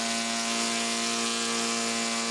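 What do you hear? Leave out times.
Zenoah Titan 62 two-stroke gasoline engine of a giant-scale model plane on a ground test run, fitted with a Chinese ignition. It runs steadily at low throttle.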